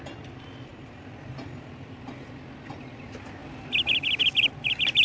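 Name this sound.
bird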